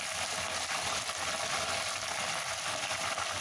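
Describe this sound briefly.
Hot oil sizzling steadily as sliced green pumpkin, green chillies and garlic fry in a wok, with a soft crackle as more pumpkin slices are dropped into the oil.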